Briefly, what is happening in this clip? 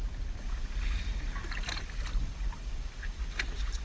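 Small waves lapping and slapping irregularly against the hull of a drifting inflatable boat, over a steady low rumble.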